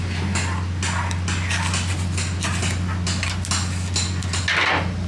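Carpenter's pencil scratching marks onto wooden rudder timber, with light clicks and taps of a steel square against the wood. A longer scrape about four and a half seconds in is the loudest sound. A steady low hum runs underneath.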